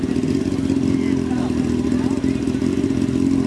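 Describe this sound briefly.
An engine running steadily at one pitch, not revving, with faint crowd voices over it.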